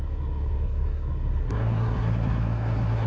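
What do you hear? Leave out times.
Diesel utility vehicle's engine running as it drives.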